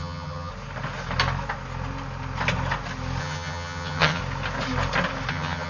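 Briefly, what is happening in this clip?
JCB 3DX backhoe loader's diesel engine running steadily under load while the backhoe arm and bucket work, with a few short sharp knocks spread through.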